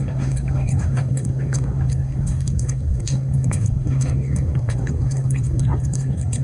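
Cat chewing wet food from a plate: faint, quick, wet mouth clicks throughout, with one sharp click about two and a half seconds in. A steady low hum underneath.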